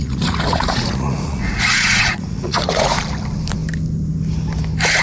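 Water splashing in short bursts as a small hooked snook thrashes at the surface while being reeled in. There are a few sharp clicks and a steady low hum underneath.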